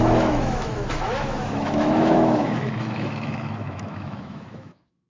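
Closing sound of the teaser's soundtrack: a voice-like line with slowly rising and falling pitch over a deep steady rumble, fading and then cutting off abruptly about four and a half seconds in.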